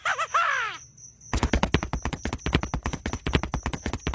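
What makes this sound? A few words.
clicks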